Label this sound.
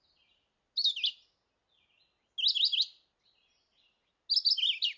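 chime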